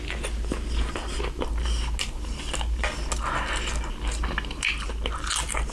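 A person eating close to the microphone: bites and chewing, an irregular run of small crunches and mouth clicks, with one sharper click about four and a half seconds in.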